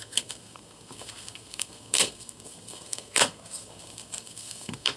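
Trading cards being handled and set down in stacks on a tabletop: a few sharp taps, the two loudest about two and three and a half seconds in, with lighter ones near the end.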